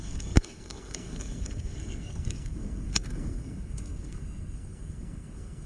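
A cast with a Daiwa Tatula SV TW baitcasting reel: one sharp click from the reel about half a second in, then a faint splash of the soft frog lure landing about three seconds in. A steady low wind rumble on the microphone runs under it.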